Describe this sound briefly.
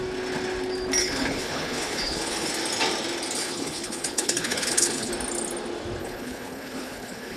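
Gantry crane hoisting a rough granite block on chains.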